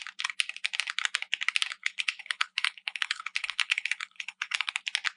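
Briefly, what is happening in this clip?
Fast, continuous typing on a Mammoth75 75% custom mechanical keyboard built with a polycarbonate plate, PCB and case foam, SP-Star Soda switches and MODO Lite keycaps.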